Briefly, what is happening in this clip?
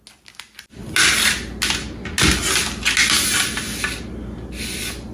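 Knife slicing a ring of beef sausage on a platter.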